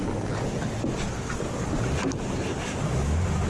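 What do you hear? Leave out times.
Shallow river water rushing and splashing around the hull of a narrow wooden boat moving through rapids, with wind noise on the microphone.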